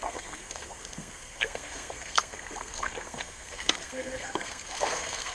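Kayak paddle working calm river water: small splashes and drips from the blades, with scattered sharp ticks, the clearest about one and a half, two and three and a half seconds in.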